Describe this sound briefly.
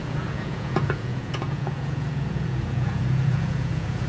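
Steady low rumble of vehicle traffic, with scattered light clicks and taps as a plastic motorcycle fuel pump assembly is handled and seated into its tank.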